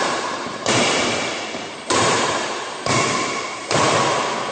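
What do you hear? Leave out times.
Badminton rally.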